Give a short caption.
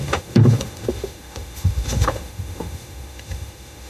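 Car rear seat cushion being lifted out and handled: a series of hollow thumps and knocks.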